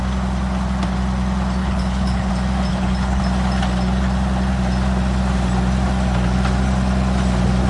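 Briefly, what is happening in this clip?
Diesel engines of Shantui crawler bulldozers working under load.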